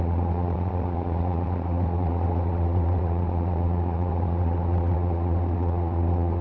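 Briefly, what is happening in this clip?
Single-engine propeller airplane's engine and propeller running steadily in flight, heard from inside the cockpit: a loud, even low hum with a few steady higher tones over it.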